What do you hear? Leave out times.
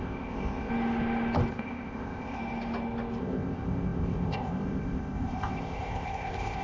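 Farm vehicle engine running steadily.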